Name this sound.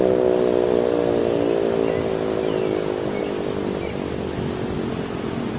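tornado siren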